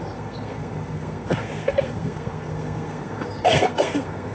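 Fireboat's engine running with a steady low hum as the boat approaches, with two short loud bursts of people's voices, one about one and a half seconds in and a louder one near the end.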